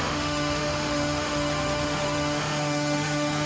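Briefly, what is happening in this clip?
Large Makita router with a surfacing (planer) bit running steadily as it is pushed across a walnut slab on a router planing sled, flattening the rough-sawn surface. It is loud.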